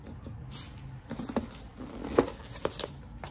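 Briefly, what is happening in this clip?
Thin plastic packaging on an instant udon bowl crinkling and tearing as it is opened by hand, with small knocks of the plastic bowl and lid.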